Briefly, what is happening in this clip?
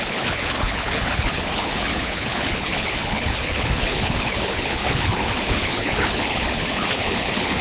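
Steady rushing hiss of a tall man-made waterfall.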